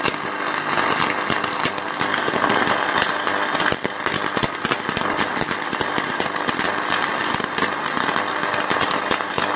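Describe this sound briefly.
Shielded metal arc (stick) welding: a 4 mm low-hydrogen LB47 electrode burning on the root pass at 180 A, giving a steady, dense crackle and hiss from the arc. The rod rests lightly in the groove, the short arc length the welder calls correct.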